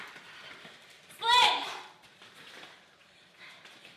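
A single short, loud, high-pitched vocal cry about one and a half seconds in, rising and then falling in pitch, like a whoop of exertion during a fast footwork drill.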